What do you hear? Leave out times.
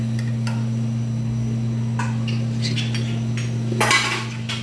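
Metal spoon clinking and scraping against an aluminium pressure-cooker pot of stew, in scattered knocks with a few longer scrapes, over a steady low hum.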